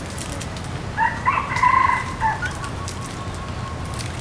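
A rooster crowing once: a pitched call of several notes lasting about a second and a half, with a thin tone trailing off after it.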